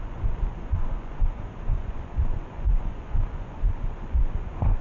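Regular low, muffled thuds, about two a second, picked up by a first-person camera's microphone: handling or movement bumps rather than any sound from the pond.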